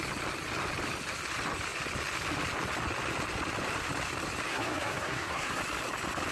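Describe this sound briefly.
Motorcycle riding on a rain-wet road.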